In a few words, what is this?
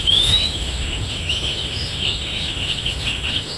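bird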